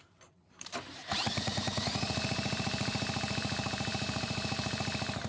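Simson two-stroke engine being spun up and kept turning for about four seconds, with a fast, even pulsing and a steady whine that rises briefly at the start and then holds. The engine turns so that the strobe lamp can show whether the ignition timing marks line up.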